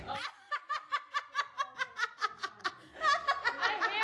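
Women laughing: a quick run of short, even laugh pulses, about six a second, after which voices pick up again near the end.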